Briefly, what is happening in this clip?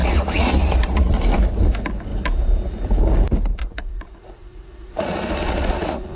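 Axial SCX6 RC rock crawler's electric motor and geared drivetrain whining and grinding as it crawls over rock, heard from a camera mounted on the truck, with the pitch rising and falling with the throttle.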